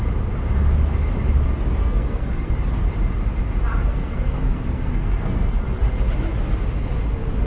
Porto, Travessa Santa Clara - metro train, street ambience
street ambience, metro train crossing on bridge above